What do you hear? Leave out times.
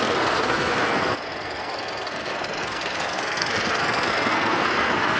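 Gas-fired Accucraft M6 gauge 1 live-steam locomotive and its train of wagons running fast past at close range: a loud, dense mechanical rush and rattle of running gear and wheels on the track.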